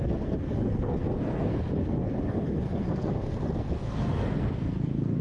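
Heavy wind buffeting the microphone of a cyclist riding along, a steady rushing noise; a low hum joins near the end.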